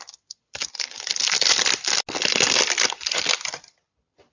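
Foil wrapper of a Panini Prizm trading-card pack crinkling and tearing as it is opened by hand, starting about a second in and running for about three seconds with a brief break in the middle.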